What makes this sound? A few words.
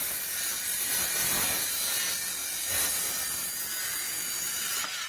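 power saw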